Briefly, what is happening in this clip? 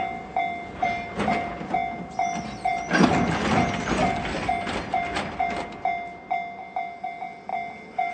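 Container wagons of a freight train rolling past, wheels clattering over the rail joints with a few louder bursts.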